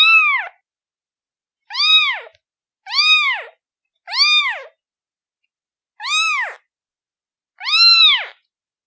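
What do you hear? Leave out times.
A newborn kitten, a day old, meowing over and over to call its mother.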